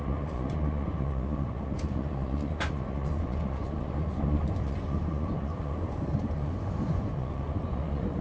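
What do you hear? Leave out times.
Onboard running noise of an electric commuter train at speed: a steady rumble of wheels on rail with a faint high whine. It swells louder a few times along the way.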